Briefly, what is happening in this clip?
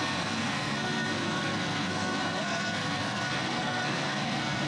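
A BTU TCA62-6-72E48 conveyor belt furnace running under test: a steady mechanical whir with several humming tones that waver in pitch.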